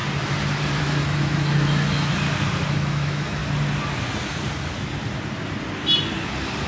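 A steady low hum over a rushing background noise, like passing traffic, swelling a little about one and a half seconds in and slowly fading. A brief high chirp comes about five and a half seconds in.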